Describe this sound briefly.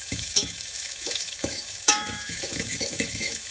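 Chopped bacon sizzling and crackling as it fries golden brown in a stainless steel pot while being stirred.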